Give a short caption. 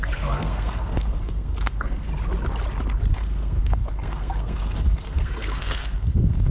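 Wind rumbling on the microphone over the sound of water around an inflatable kayak on the sea.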